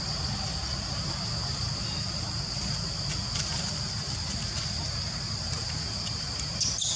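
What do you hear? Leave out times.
Steady high-pitched drone of insects, with a low rumble beneath. A few short, sharp high chirps cut through it.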